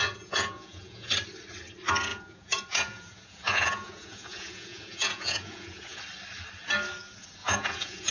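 A spoon stirring chicken and beef frying in oil in a stainless steel pot: irregular sharp knocks and scrapes of the spoon against the pot, some with a short ring, over a faint sizzle.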